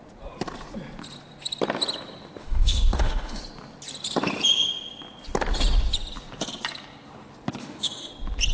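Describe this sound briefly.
Tennis rally on a hard court.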